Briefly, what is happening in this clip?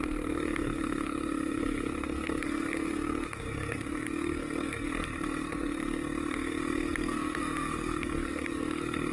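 A 2002 Honda 400EX ATV's single-cylinder four-stroke engine running steadily under way, with scattered clattering knocks as the quad rides over rutted snowy ground.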